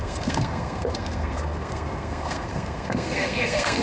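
A few light knocks as the carved dragon head is handled and fitted onto a dragon boat's bow, over a steady low outdoor rumble. Faint women's voices come in near the end.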